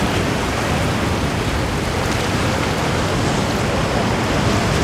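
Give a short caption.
Surf and wind rushing on the microphone, steady throughout.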